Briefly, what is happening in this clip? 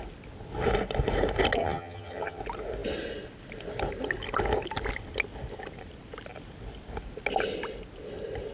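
Water sloshing and lapping around a small boat in irregular soft swells.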